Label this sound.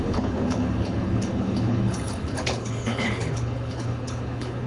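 bus turn signal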